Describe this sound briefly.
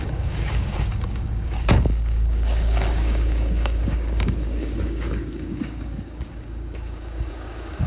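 Car driving: a steady low road rumble and wind noise inside the cabin, with a couple of sharp knocks.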